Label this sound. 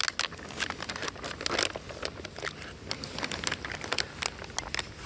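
plastic bag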